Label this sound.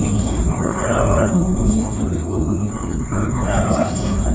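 bird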